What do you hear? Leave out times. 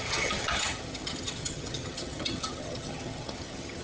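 Light metal clicks and taps from a telescope's tube-ring clamp and its small bolts being handled and fitted onto the equatorial mount head.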